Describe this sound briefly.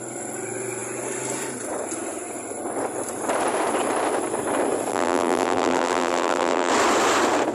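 Steady rushing road noise of a moving motorbike ride, wind on the microphone mixed with engine and tyre noise.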